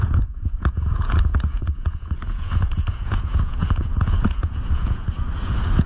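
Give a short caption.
Skis running through deep powder snow: a steady hiss of snow with many irregular sharp knocks and pops from the skis and gear, over a heavy low rumble of wind on the microphone.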